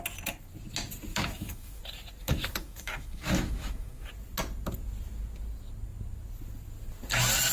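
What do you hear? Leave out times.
Small cue-tip lathe motor running steadily.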